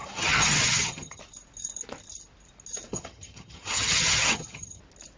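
Cloth rustling close to the microphone in two swells of about a second each, with a few faint clicks between them: clothes brushing against the phone as garments in a wardrobe are handled.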